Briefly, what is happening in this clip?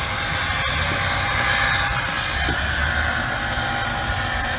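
A motor running with a steady low hum and a faint whine as an automatic roof top tent raises itself.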